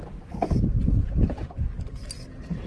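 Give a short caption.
Low rumble of wind and water on a small fishing boat at sea, with a few sharp knocks on the boat.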